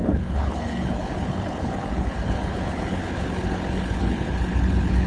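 Honda GX35 35cc four-stroke single-cylinder outboard engine running steadily, driving a small pontoon boat at cruising speed.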